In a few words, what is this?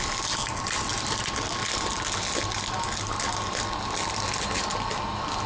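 clicks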